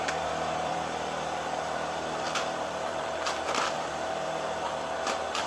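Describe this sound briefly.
Vacuum cleaner motor running steadily, with several short bursts of metallic clinking and rattling from coins.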